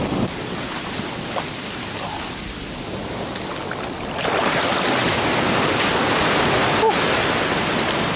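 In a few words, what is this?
ocean waves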